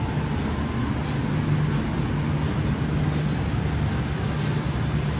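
Steady road-traffic noise with a low hum underneath.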